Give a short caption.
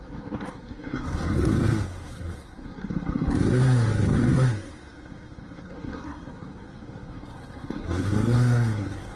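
Adventure motorcycle engine running at low speed on a wet gravel road, with the throttle opened in short bursts several times. Gravel clatters under the tyres.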